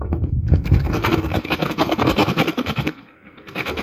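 Crisp toasted bread slice being scraped, giving a rapid dry crunching scrape that shows how crisp and hard the toast is. The scraping runs from about half a second in to about three seconds in, with a short second burst near the end.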